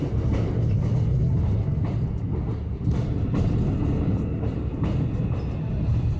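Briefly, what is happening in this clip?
Passenger train heard from inside the carriage while running: a steady low rumble from the wheels and running gear, with occasional clicks of the wheels over rail joints.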